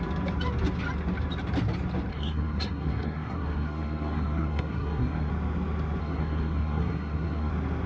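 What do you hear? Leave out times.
John Deere 310E backhoe's diesel engine running under working load.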